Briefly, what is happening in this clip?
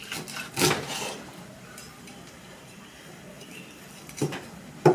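Steel cleaver chopping bone-in roasted rat on a thick wooden chopping block: about a dozen sharp, irregular chops.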